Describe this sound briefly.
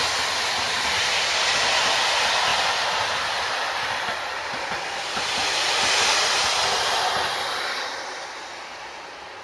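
Freight train passing: the DSB MZ-class diesel locomotive at the head goes by.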